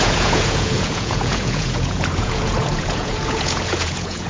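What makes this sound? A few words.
water splashing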